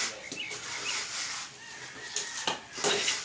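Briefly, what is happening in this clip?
Cement mortar being slapped and spread onto a hollow-block wall with a steel trowel.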